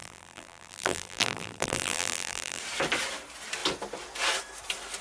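Clattering knocks and scraping as boards and a mat are shifted and laid on a plywood sheet: half a dozen sharp knocks, with a longer scrape early on.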